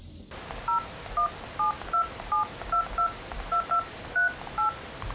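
iPhone keypad tones as a phone number is dialed: eleven short, faint two-note DTMF beeps, one per key press, at an uneven pace of about two or three a second.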